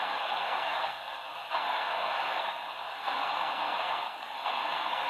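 Shortwave static hissing from a Tecsun PL-660 radio's speaker as it is tuned to around 20 MHz, with no station or time-signal tones coming through. The hiss swells and dips unevenly.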